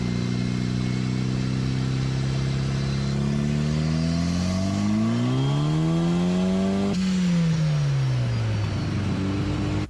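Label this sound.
car engine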